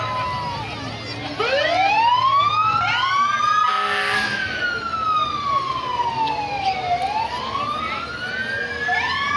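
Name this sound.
fire truck siren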